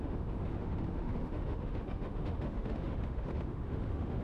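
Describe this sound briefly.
Racing kart's engine running at speed under heavy wind buffeting on the onboard microphone. A faint whine in the engine note climbs slowly as the kart accelerates.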